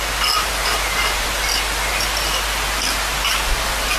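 Small pointing trowel scraping set mortar out of the joints of a solid-brick wall: a series of faint, short, irregular scrapes.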